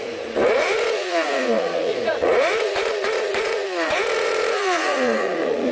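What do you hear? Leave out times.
Sport motorcycle engine revved again and again in quick throttle blips.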